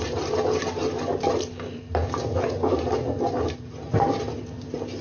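Wooden spatula stirring thick tomato-onion masala in an aluminium pressure cooker, scraping and knocking against the pot with a couple of sharper knocks along the way.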